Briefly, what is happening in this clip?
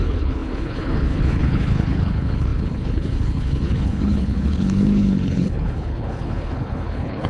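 Honda X-ADV 750 parallel-twin scooter running with wind and road noise as it rides and slows to pull over.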